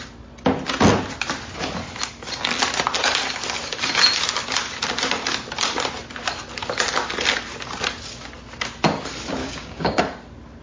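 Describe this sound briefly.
Brown kraft paper crinkling and tearing as it is unwrapped and crumpled off individually packaged transmission gears.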